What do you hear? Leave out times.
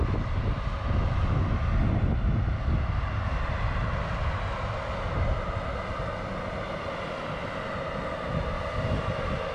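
Hydroelectric power station machinery running.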